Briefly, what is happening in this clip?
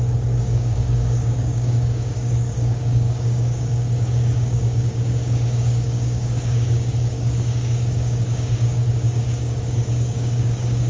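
Airbrush spraying blue paint in light coats onto a lure blank.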